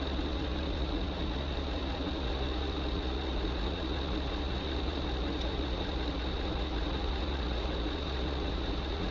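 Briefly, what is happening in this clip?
LML Duramax 6.6-litre V8 turbodiesel idling steadily.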